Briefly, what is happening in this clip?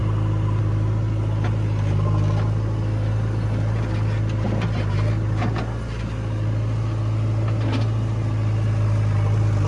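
JCB 3DX backhoe loader's diesel engine running at a steady speed while it digs and loads soil.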